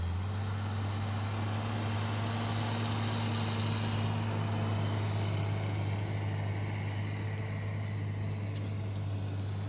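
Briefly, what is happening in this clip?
Tractor diesel engines working under load in the field, mostly a John Deere 7800's six-cylinder diesel pulling a tillage cultivator: a steady deep drone.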